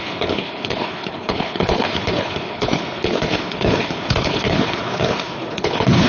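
Fireworks display: aerial shells bursting overhead in a rapid, irregular string of sharp bangs, several a second, with a rumbling haze between them.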